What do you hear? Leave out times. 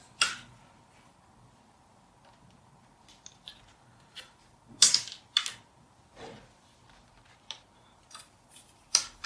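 Scattered clicks, taps and knocks of packaging being handled as covers are lifted off plastic trays of sensor modules. They come in loose clusters.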